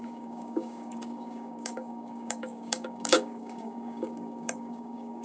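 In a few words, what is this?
workbench tools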